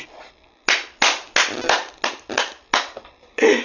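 A person clapping hands seven times in a steady run, about three claps a second, with a short breathy laugh just before and after.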